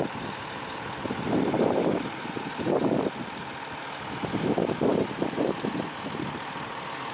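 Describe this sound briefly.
Heavy diesel truck engines idling steadily, with a faint steady whine.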